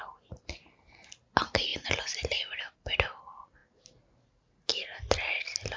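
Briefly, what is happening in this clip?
Close-miked whispering broken by wet mouth clicks and the chewing of gummy candy.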